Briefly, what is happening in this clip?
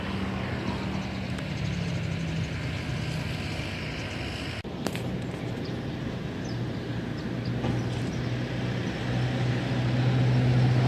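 Road traffic: motor vehicles driving past with engine and tyre noise, several passing one after another.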